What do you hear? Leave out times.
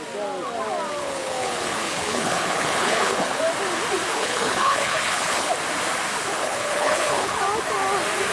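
Beehive Geyser erupting: a steady, full rushing roar of its water-and-steam column.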